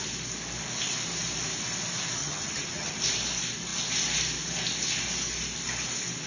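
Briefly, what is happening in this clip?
Water running steadily from a handheld shower head.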